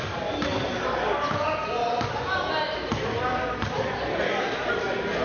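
A basketball bouncing on a hardwood gym floor, about six bounces roughly three-quarters of a second apart over the first four seconds, over people talking in the gym.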